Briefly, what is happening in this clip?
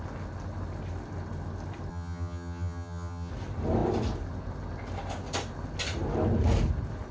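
Tomato sauce bubbling in a stainless steel pan on a gas burner, at a steady low level.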